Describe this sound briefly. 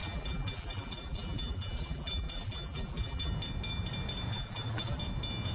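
A train running past a grade crossing under a low rumble, while the crossing's warning bell rings rapidly and steadily.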